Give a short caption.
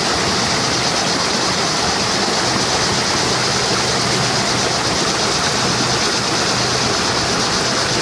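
Creek water rushing over a low ledge of rocks in a shallow riffle: a steady, even hiss of flowing water.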